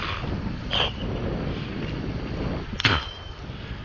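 Wind buffeting the camera microphone on a moving bicycle, with two short metallic pings of the handlebar bicycle bell, about a second in and again near three seconds in, each ringing briefly; the second is louder and rings longer.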